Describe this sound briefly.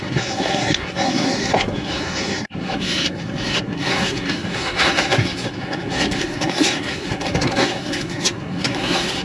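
Fingertip rubbing and scraping along baseboard trim, smoothing a thin bead of caulk into the joint, with small clicks of hand and handling noise.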